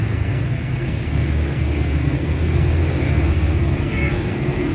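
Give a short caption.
Steady low engine rumble with a background hiss.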